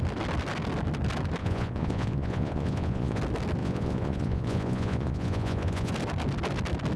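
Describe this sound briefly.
Steady wind rushing over the microphone of a camera mounted on a moving motorcycle's handlebars, with the motorcycle's engine running underneath at riding speed.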